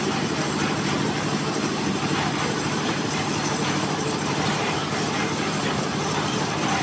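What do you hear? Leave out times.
Engine of a drum concrete mixer running steadily while concrete is mixed and poured.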